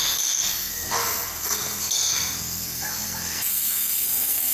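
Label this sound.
hammer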